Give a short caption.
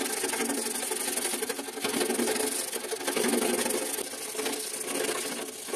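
Small stiff-bristled brush scrubbing the painted sheet-metal casing of an old electric heater in quick back-and-forth strokes.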